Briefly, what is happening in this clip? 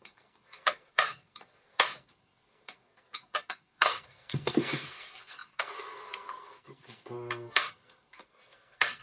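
Sharp metallic taps of a claw hammer on a screwdriver held against the metal fan case of a Miele S2111 vacuum cleaner motor, driving the fan case off the motor.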